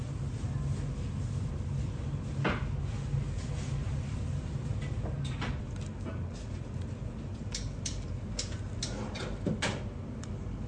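Room ambience with a steady low hum, broken by scattered short clicks and knocks of dishes and tableware. The sharpest knock comes about two and a half seconds in, and a cluster of lighter clicks comes near the end.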